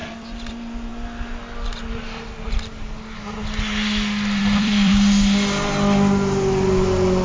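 Race car engine running hard as the car climbs the hill, holding a steady note that grows louder as it approaches and passes close by.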